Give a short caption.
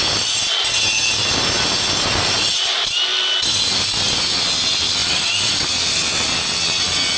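Angle grinder running steadily as it cuts off old fittings.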